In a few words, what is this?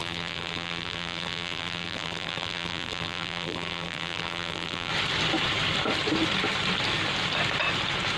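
frying meat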